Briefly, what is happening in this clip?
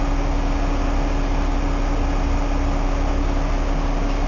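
Solaris Urbino 8.6 midibus's diesel engine running. For most of the clip it holds a steady drone with a fixed hum.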